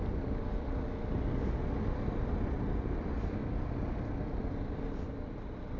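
BMW G310GS single-cylinder motorcycle engine running steadily on the move, mixed with steady wind and road noise.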